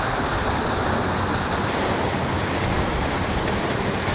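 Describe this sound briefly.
Steady rushing of a tall stepped waterfall, about 50 m high, pouring into its plunge pool; the tone of the rush shifts a few times.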